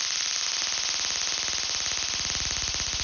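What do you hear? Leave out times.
High-voltage arc from a small taser circuit run off a single AA battery, sparking against solder: a loud, rapid crackling buzz. It comes in two short bursts.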